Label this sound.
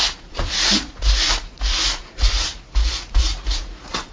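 paper rubbing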